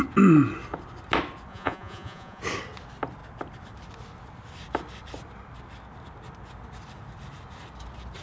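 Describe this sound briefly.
Gloved hand wiping a motorcycle's rear brake caliper with a cloth shop towel: scattered light knocks and taps of hand and towel against the metal parts.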